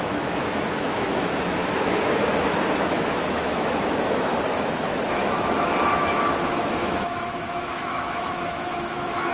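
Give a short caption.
Freight cars rolling across a steel trestle bridge: a steady rumble of wheels on rail.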